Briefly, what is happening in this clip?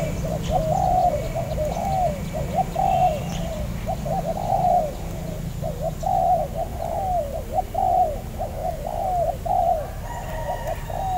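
Dove cooing over and over in short repeated phrases, with small birds chirping faintly in the background.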